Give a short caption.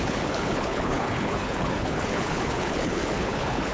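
Sea surf washing against a rocky shore: a steady, unbroken rush of waves.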